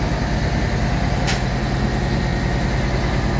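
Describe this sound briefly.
Diesel engine of a Wirtgen W1900 cold milling machine running steadily at idle, with a low, even drone.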